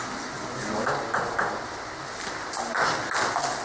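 Table tennis ball clicking off the bats and the table: a few soft taps about a second in, then a fast rally of sharp clicks about three a second from around three seconds in.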